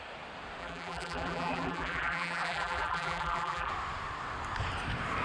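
Road traffic noise from cars on the highway: tyre and engine noise that swells as a vehicle passes about two seconds in and builds again near the end, over a low wind rumble on the microphone of a moving bicycle.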